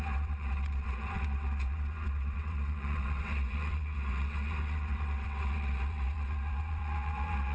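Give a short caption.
A dirt-track hobby stock truck's engine heard from inside its cab, running under a deep steady rumble.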